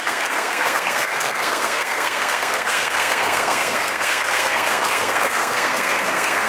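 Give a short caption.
Small audience applauding steadily, a dense patter of many hands clapping.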